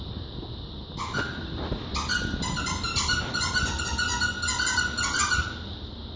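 Rubber squeaky dog toy squeezed by hand: a couple of squeaks, then a fast run of squeaks, several a second, that stops about five and a half seconds in.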